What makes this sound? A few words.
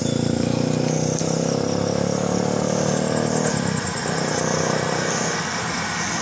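vehicle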